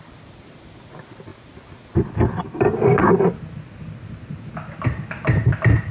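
A wooden kali stirrer and a metal spoon knocking and scraping against a stainless steel pot. The pot is nearly quiet at first, then a cluster of knocks starts about two seconds in, with one sharp knock just after three seconds. More clattering and scraping follows near the end, and the steel rings faintly.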